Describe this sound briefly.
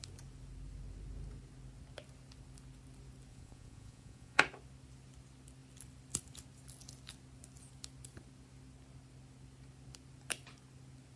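Small clicks and taps of glass nail polish bottles and their screw caps being handled and opened.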